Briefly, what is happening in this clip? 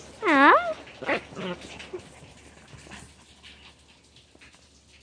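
Small dogs playing.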